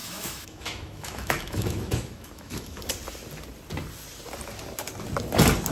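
Footsteps and the rustle of a backpack as someone walks out through a hotel room doorway, with scattered light knocks and one louder thump near the end.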